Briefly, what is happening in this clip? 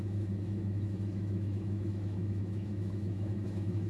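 Old washing machine's motor running with a steady low hum that does not change.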